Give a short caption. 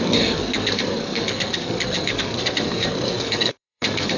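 Hummingbirds chipping up close.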